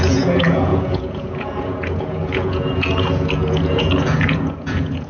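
Two kittens eating khichdi off the floor: scattered wet smacking and clicking chewing sounds, irregular and a second or less apart, over a steady low hum.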